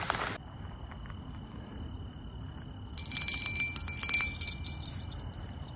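Small brass bite-alarm bell hanging on a fishing rod's line, jingling for about a second and a half as it is handled and set swinging. Under it, steady high-pitched insect buzzing.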